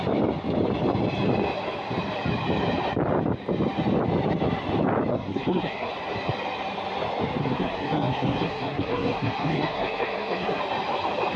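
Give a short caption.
Passenger coaches of an express train passing at speed, their wheels clattering over the rail joints in a fast, uneven clickety-clack over a steady rushing rumble.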